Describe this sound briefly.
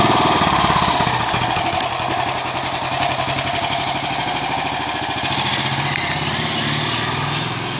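1967 BSA 350 single-cylinder four-stroke motorcycle engine running and pulling away, its pitch rising and falling with the throttle.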